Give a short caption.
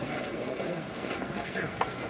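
A crowd of many people talking at once: steady, indistinct chatter with no one voice standing out.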